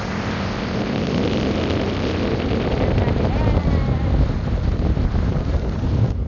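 Wind rushing over the microphone on a ferry's open deck, over the steady low rumble of the boat under way; the wind noise eases about six seconds in.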